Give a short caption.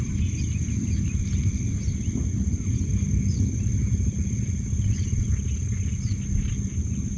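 Countryside ambience: a steady high-pitched insect drone, like crickets, with many short bird chirps scattered over it and a steady low rumble underneath.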